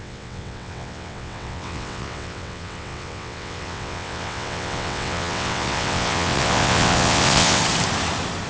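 Steady hiss of falling rain, with a rush of wind that swells over a few seconds to a peak about seven and a half seconds in, then dies away.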